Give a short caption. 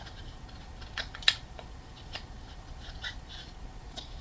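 Plastic parts of a disassembled Nerf Maverick Rev-6 blaster being handled and fitted together: irregular light clicks, taps and rattles of hard plastic.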